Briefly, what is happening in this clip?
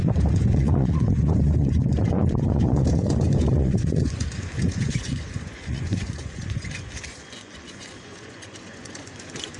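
Wind buffeting the microphone of a camera carried on a moving bicycle.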